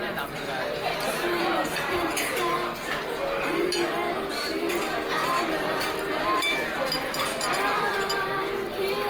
New Taipei City Government, Taiwan - In the restaurant
in the Wedding restaurant, Binaural recordings, Sony PCM D50+ Soundman OKM II